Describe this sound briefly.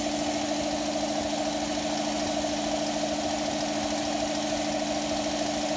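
Campbell Hausfeld 60-gallon vertical air compressor running steadily: its 230-volt single-phase electric motor and belt-driven piston pump give an even mechanical hum.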